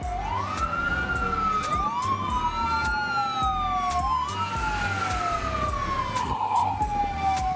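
Two fire engine sirens wailing and overlapping, each pitch rising quickly and then falling slowly, over and over.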